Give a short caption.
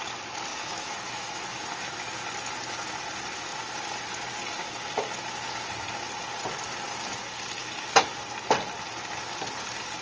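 Asparagus sizzling steadily in a very hot pan while the added water cooks off, stirred with a plastic spatula. A few sharp knocks of the spatula against the pan stand out.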